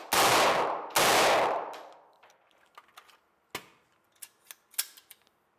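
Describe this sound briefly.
Ten shots from a semi-automatic 5.56×45mm carbine with an 11.5-inch barrel, each ringing out in the echo of an indoor range.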